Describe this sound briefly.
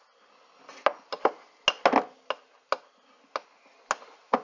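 Hands kneading seasoned ground venison sausage in a bowl.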